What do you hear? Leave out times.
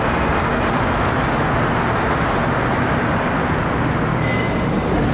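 Montreal Metro Azur rubber-tyred train pulling into the station: a loud steady rumble with a falling motor whine as it slows.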